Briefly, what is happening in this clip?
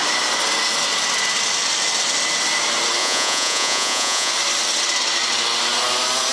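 A pack of Rotax Junior two-stroke racing kart engines running hard together, their many notes overlapping and rising and falling with speed.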